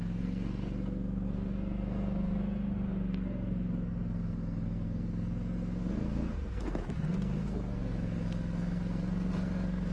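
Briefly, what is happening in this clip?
Four-wheeler (ATV) engine running steadily while being ridden, its note wavering with the throttle.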